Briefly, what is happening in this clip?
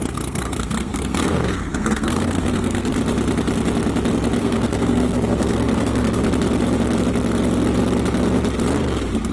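Big-block Camaro drag car running loud and steady at the starting line.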